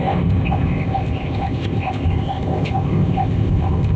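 Puppies eating rice from a plastic plate, with small scattered chewing clicks. A faint high chirp repeats evenly about twice a second throughout.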